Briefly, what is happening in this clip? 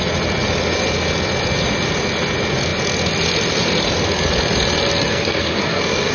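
Case compact track loader's diesel engine running steadily while its hydraulic Kubota SC4072 brush cutter spins and mows tall grass, a constant engine drone with a steady high whine over it.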